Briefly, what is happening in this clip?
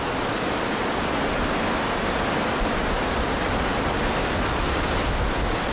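Wind blowing through leafy trees: a steady rustle of tossing leaves, with an uneven low rumble beneath it.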